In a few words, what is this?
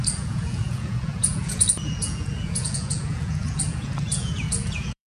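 squirrel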